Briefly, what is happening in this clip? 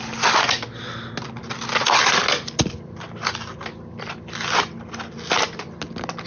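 Toy packaging being torn open and handled, in irregular bursts of tearing and crinkling with sharp rustles between them.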